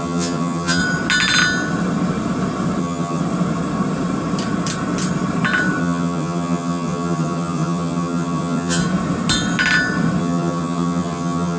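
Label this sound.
hammer on anvil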